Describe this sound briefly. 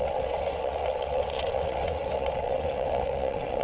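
Steady wind and road noise picked up by a camera mounted on a moving road bike, with a constant rushing sound and a low rumble.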